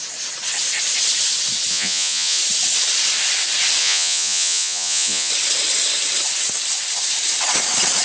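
Compressed-air blow gun blasting into a cylinder head's combustion chamber, a loud continuous hiss, blowing out grit left from cleaning the head-gasket surface.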